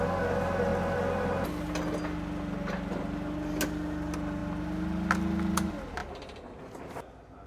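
Forklift engine running with a steady hum; its note changes about one and a half seconds in, and it dies away about five and a half seconds in.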